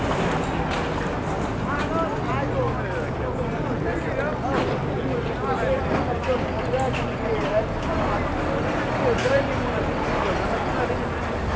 Piazza Campo de Fiori, Roma RM, Italy - Closing market at Campo deFiori
Market closing, pedestrians
Fin de marché, passants